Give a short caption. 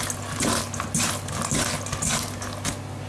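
Shredded cabbage being tossed by hand in a stainless steel bowl.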